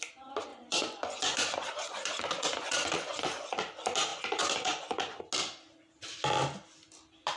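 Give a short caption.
A plastic spoon beating thick yogurt in a bowl, tapping and scraping against the sides.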